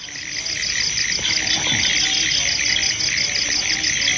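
Frogs and insects calling together: a high insect trill pulsing about eight times a second over a steady high buzz and a dense chorus, with short lower frog calls scattered through it. It fades in over the first half-second.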